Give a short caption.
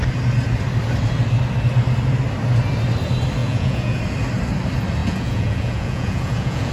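Double-stack intermodal well cars of a freight train rolling past, a steady rumble of steel wheels on the rails.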